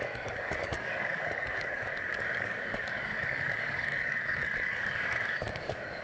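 4mm-scale model train running along the track, heard close up from a camera riding on it: a steady whirr of motor and wheels with many sharp clicks.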